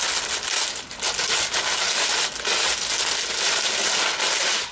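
Thin clear plastic garment bag crinkling and rustling in irregular bursts as a sweater is pulled out of it by hand; the crinkling stops shortly before the end.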